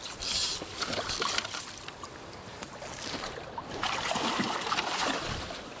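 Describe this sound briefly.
A hooked sockeye salmon splashing in shallow river water as it is brought into a landing net.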